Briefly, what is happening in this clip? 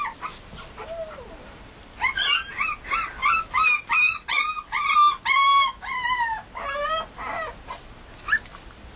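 Mame shiba puppy whining and whimpering in quick high-pitched cries that bend up and down, in two long bouts with a short pause between them.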